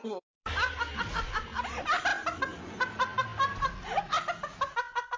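Laughter in quick repeated bursts, several a second, after a brief silence near the start.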